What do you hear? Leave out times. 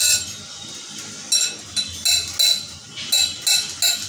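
Block of paneer being rubbed down a flat stainless-steel hand grater held in a glass bowl: a run of short, sharp scraping strokes in irregular bursts, the grater clinking against the glass.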